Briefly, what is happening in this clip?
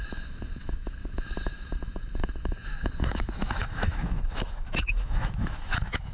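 Continuous scraping of sliding over packed, groomed snow, mixed with wind rumbling on the microphone and many small clicks and chatter, during a fast descent.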